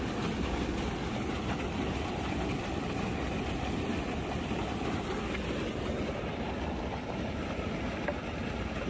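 Steady rushing of churning white water breaking against the rocks at the foot of a seawall, a low, unbroken noise.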